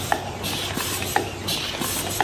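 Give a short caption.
MG-HC60 double-wall paper cup machine running. A steady motor hum and hiss.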